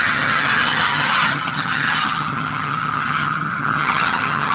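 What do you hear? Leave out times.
A WPL C24-1 RC trail truck's electric motor and gearbox whining as it drives past, with its tyres scraping through mud and grass.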